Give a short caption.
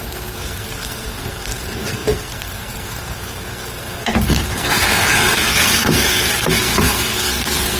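Raw chicken strips sizzling in olive oil in a stainless steel pan.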